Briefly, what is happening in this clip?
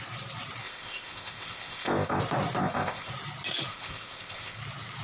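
Cluster beans and potatoes sizzling in a pan on a gas stove while a metal spoon stirs them, clinking and scraping against the pan.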